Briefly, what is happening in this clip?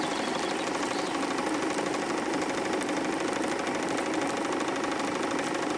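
Stuart Score model steam engine running under steam.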